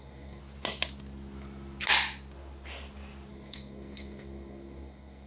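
Civivi Elementum button-lock folding knife being worked by hand: about six sharp, brief clicks from the button lock and the blade swinging through its action, the loudest one a little over one and a half seconds in.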